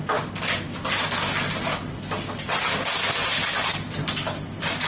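Crinkling and crunching of a snack of almond-filled chocolate eggs close to the microphone, in several short bursts, the longest about three seconds in.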